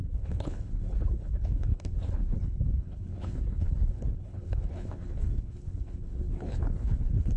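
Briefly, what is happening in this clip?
Wind on the microphone, heard as a steady low rumble, with many light clicks from a baitcasting reel and rod being worked.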